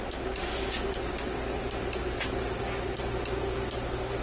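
Light, irregular clicks and ticks, a few a second, from the metal switch linkage of a Seeburg Tormat selector as a fingertip works it forward, over a low steady mains hum.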